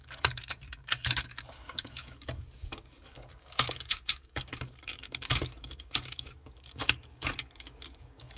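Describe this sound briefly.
Plastic parts of a Tobot transforming toy robot clicking and clacking as it is transformed by hand. The irregular snaps come from joints and panels being folded and locked into place.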